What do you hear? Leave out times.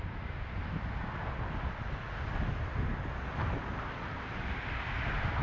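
Wind rumbling on a bike-mounted camera's microphone while cycling along a road, mixed with the steady noise of car traffic.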